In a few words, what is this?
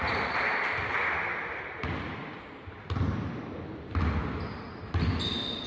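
basketball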